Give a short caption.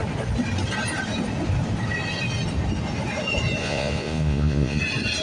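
Freight train of intermodal well cars rolling past on the rails: a steady low rumble of wheels on track, with high, wavering wheel squeal over it.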